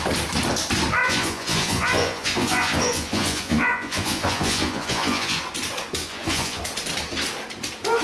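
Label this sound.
dog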